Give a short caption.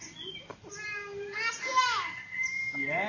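A young child's high-pitched voice talking and calling out in short phrases.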